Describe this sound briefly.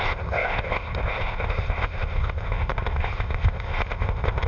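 Traxxas Bandit RC buggy with a brushless motor driving fast over dirt, heard from a camera mounted on the car: a loud, steady rough noise of tyres on the ground and the chassis shaking.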